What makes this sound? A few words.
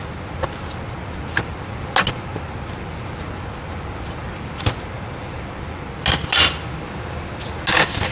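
handling noise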